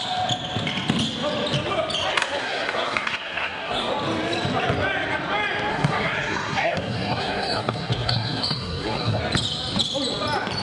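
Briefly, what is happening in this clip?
Basketball game sounds in a gym: a ball bouncing on the hardwood court over indistinct calling voices of players and onlookers.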